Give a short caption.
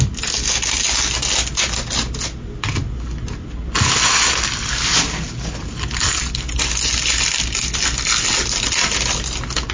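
Crinkling and tearing of 2022 Bowman Chrome baseball card pack wrappers being ripped open and handled, in irregular rustles.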